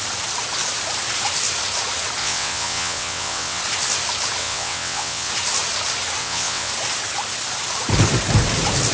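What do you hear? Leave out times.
Steady rain.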